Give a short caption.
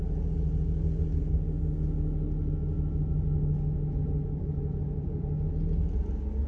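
Steady low rumble of a diesel railcar under way, heard from inside the passenger cabin, with a faint whine that climbs slowly in pitch over most of the stretch as the train gathers speed.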